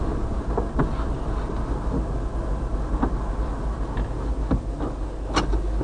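The tail end of a freight train rolling past, heard from inside a vehicle: a steady rumble with irregular clicks and clanks from the wheels and cars. It thins out near the end as the last car goes by.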